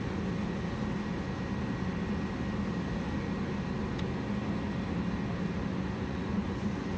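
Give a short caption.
Asphalt paver's diesel engine running steadily at an even, low speed.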